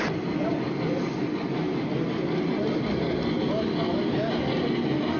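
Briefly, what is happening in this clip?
O gauge three-rail model trains running on the layout, their wheels on the track making a steady noise, with people's chatter in the room behind.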